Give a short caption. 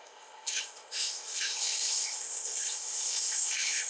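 String beans, red chili and chicken gizzards stir-fried in a nonstick pan: utensils tap and scrape the pan.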